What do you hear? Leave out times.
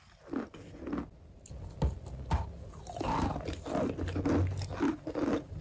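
Close-miked crunching and chewing of a wet chalk block.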